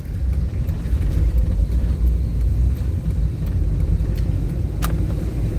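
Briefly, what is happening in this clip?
Nissan March (Micra) driving, heard from the dashcam: a steady low rumble of road and engine noise, with a few scattered sharp clicks.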